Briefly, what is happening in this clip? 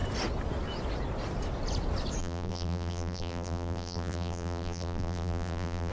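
Birds chirping in short, high, scattered notes, over a faint steady background hiss.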